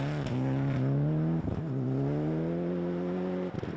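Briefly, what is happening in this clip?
Rally car engine heard from inside the cabin, revving hard with the pitch climbing and dropping again and again through gear changes.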